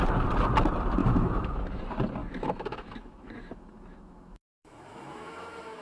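Car crash noise dying away over about four seconds, with a few sharp knocks and rattles as the wrecked car comes to rest. Then, after a brief dead silence, a much quieter steady car engine and road hum.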